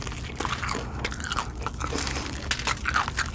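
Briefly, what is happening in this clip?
Close-miked biting and chewing of cheese-sauce-covered fried chicken wings.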